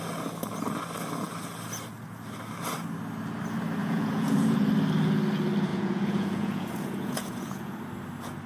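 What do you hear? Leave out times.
Electric motor and geartrain of a competition RC rock crawler (Axial XR10) whining as it climbs rock.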